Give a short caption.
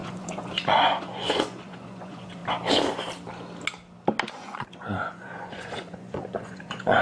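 Mukbang eating sounds: noodles and soup being slurped and food chewed, in short irregular bursts, with a steady low hum underneath.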